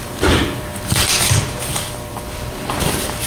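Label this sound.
handling noise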